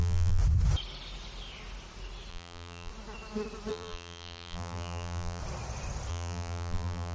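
Outdoor nature ambience. A loud low rumble runs for about a second and stops abruptly; after it come faint, scattered bird chirps and insects buzzing.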